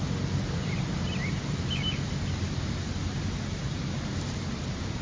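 Outdoor ambience by a lake: a steady low rumble with a few faint, short bird chirps about a half to one and a half seconds in.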